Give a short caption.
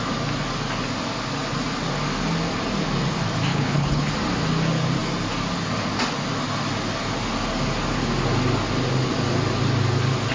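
A steady low rumble over a constant hiss.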